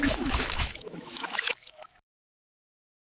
Disgusting Gush
A freaky gush effect with reversed water samples. Mainly a test sample.
Note: has markers that say barnacle vomit - not its intention (but can be used as that if you want), as I was sound modding Half Life's barnacle with this sound.
plop, inhuman, bloody, splat, gore, weird, gusher, wet, gushing, soggy